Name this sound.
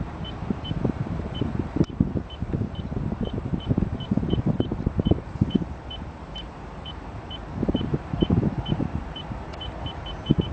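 button beep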